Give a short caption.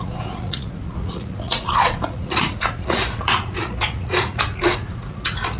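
Close-up chewing and crunching of food: many short crisp bite clicks and mouth noises from a person eating spicy pounded long-bean salad (tam thua) and blanched offal, over a steady low hum.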